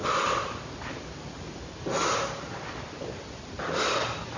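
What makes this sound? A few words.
breathing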